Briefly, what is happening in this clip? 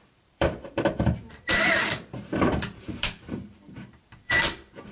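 Power drill driving a screw back into the wall in several short bursts.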